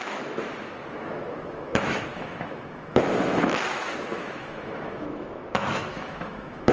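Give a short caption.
Standard Fireworks Magic Stars Roman candle firing shot after shot.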